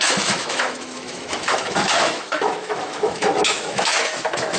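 Foosball being played on a Bonzini table: irregular sharp clacks of the ball being struck by the figures and knocking against the table, with the rods rattling.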